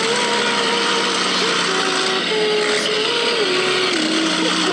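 Inside the cab of a Peterbilt semi truck driving on the road: steady engine and road noise, with a droning tone that slowly drops in pitch in a few steps.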